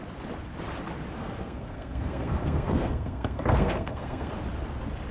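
Wind buffeting the microphone and water rushing along the hull of a sailing yacht under way, a steady rough noise that swells to a louder surge a little before three and a half seconds in.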